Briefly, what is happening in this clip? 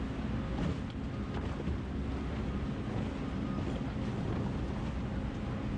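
REB-2 two-ram scrap baler running steadily.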